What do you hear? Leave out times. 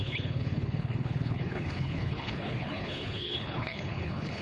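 Busy street ambience: a steady rumble of road traffic with several short vehicle horn toots and voices in the background.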